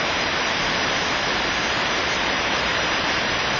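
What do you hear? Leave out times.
Swollen floodwater rushing past as a steady, even roar of water noise.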